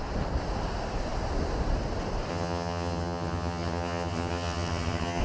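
Sea waves washing over shore rocks, with wind rumbling on the microphone; the surf swells louder near the end.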